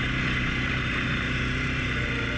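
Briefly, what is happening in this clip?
A 2018 Can-Am Outlander 450 L ATV's single-cylinder Rotax engine running steadily as the quad rides along a dirt trail.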